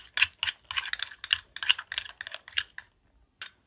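Sticky toothpaste-and-white-glue slime paste being worked by hand in a glass bowl: a quick run of small wet clicks and squelches, several a second, stopping about three seconds in.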